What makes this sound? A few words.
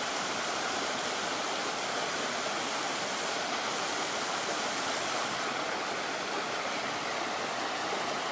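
creek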